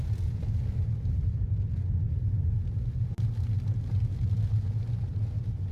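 Steady low rumble inside a moving car's cabin: tyre and road noise on a wet road, with the engine underneath.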